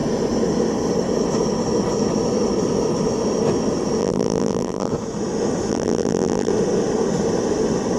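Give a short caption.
Handheld gas-canister blowtorch burning with a steady hiss as its flame melts wax out of a glass jar.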